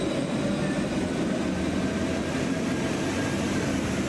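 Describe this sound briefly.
Steady city street traffic, with a heavy vehicle's engine running and a faint high whine.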